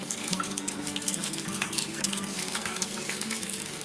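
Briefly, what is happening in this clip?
Water falling and splashing steadily in a small homemade waterfall fountain, a continuous trickle and spatter.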